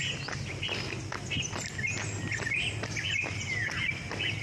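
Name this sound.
birds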